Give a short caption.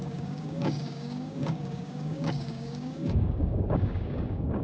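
Car with its engine running and windscreen wipers sweeping at a steady beat.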